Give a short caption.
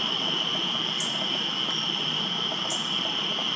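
Steady, high-pitched trilling of insects.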